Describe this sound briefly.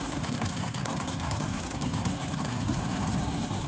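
Nostalgia top fuel dragster engine, just started on alcohol, idling very loudly and steadily in the pits.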